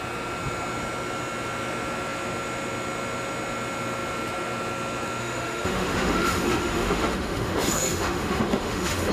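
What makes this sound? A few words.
electric train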